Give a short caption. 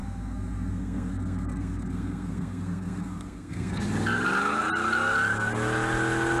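Pickup truck engine running at low revs.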